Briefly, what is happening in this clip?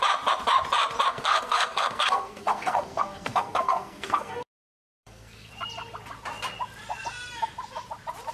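Domestic chickens clucking and squawking loudly in quick runs of calls.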